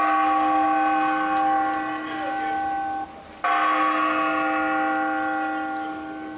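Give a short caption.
A single large tower bell tolling.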